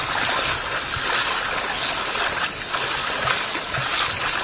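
Steady rush of flowing river water from a river in flood.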